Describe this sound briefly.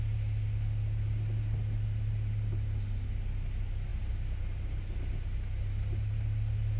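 Car driving, heard from inside the cabin: a steady low engine and road rumble with a faint tyre hiss.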